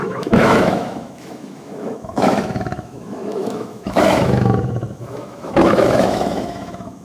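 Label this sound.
lion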